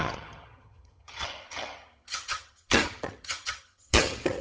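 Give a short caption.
Repeated sharp shots from a T4E HDX 68 CO2-powered launcher, fired singly and in quick pairs and triples, mixed with hits on the target. A few carry a longer ringing tail. The bursts are broken up by abrupt cuts to silence.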